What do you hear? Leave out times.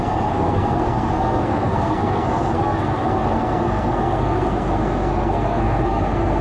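Yurikamome rubber-tyred automated train running, heard from inside the car: a steady rumble throughout.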